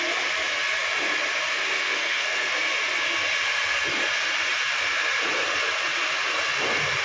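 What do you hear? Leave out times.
Steady, even whooshing hiss of an electric air blower running, with faint irregular rustling underneath.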